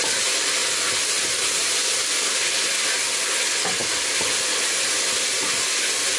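Sliced onion, diced tomato and pepper sizzling steadily as they fry in oil in a stainless steel pot, while a wooden spoon stirs them, its strokes knocking lightly against the pot a few times.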